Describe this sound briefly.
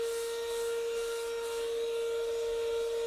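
Afbest cordless handheld vacuum cleaner running at full speed with a steady, high whistling whine, just after its motor has spun up. Its brush nozzle is sucking fine resin and plywood sanding dust off a belt sander's belt.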